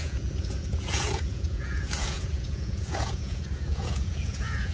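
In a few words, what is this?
hand scraper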